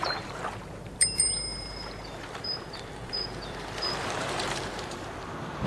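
A bicycle bell rings once about a second in, its high tones fading over about a second. Behind it are a steady outdoor hiss and short, high bird chirps.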